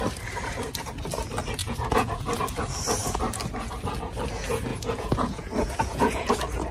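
A golden retriever panting quickly and steadily.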